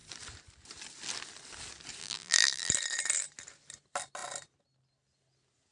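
Fishing gear being handled: rustling and light clinking, with a louder clatter about two and a half seconds in. The sound cuts out abruptly a little past four seconds, leaving dead silence.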